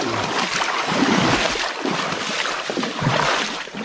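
Stream water sloshing and splashing in irregular surges.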